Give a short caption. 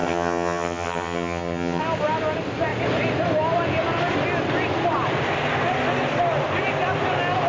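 A pack of dirt-track Modified race cars with V8 engines running hard around the track, loud and continuous, their pitch rising and falling as they lift and accelerate through the turns.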